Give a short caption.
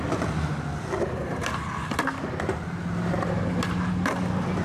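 Skateboard wheels rolling on concrete, broken by many sharp clacks of tail pops and board landings.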